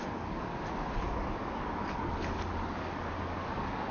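Tram rolling slowly along its track, heard from on board: a steady rumble with a hum and a few faint ticks.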